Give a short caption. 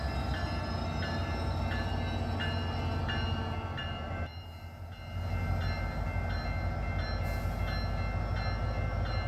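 A SunRail commuter train led by an MPI MP32PH-Q diesel locomotive, running with a steady low diesel rumble and a few sharp clicks.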